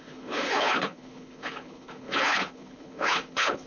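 Packing tape being pulled off the roll and rubbed down by hand over heavy wrapping paper, in five short scraping bursts; the first, about half a second in, is the longest.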